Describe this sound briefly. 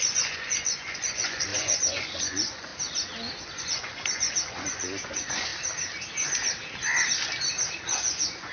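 A chorus of small birds chirping in quick, repeated short high notes, with faint voices now and then.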